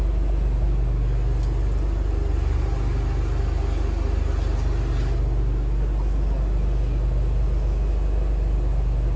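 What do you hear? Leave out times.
Steady low mechanical hum from machinery running inside a food truck, with a few faint light clicks.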